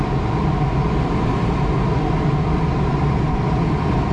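Steady rush of air around a sailplane's cockpit in flight, with a faint steady whistle over the low noise.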